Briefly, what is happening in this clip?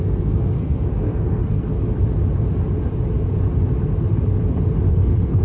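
Steady road and engine rumble inside a car's cabin at highway speed.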